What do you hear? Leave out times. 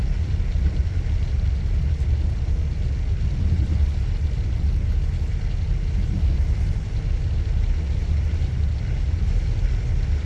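Steady low rumble of a moving bus heard from inside the cabin: engine and road noise at cruising speed on the highway.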